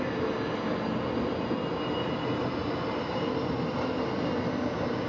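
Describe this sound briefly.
Tram running on rails through a concrete tunnel.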